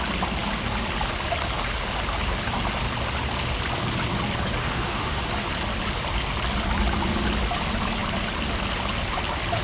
Owl Creek, Queeny Park, Town and Country, Missouri, USA - Owl Creek Crossing
Recording off trail crossing Owl Creek in Queeny Park
Missouri, United States, 16 August 2022, ~19:00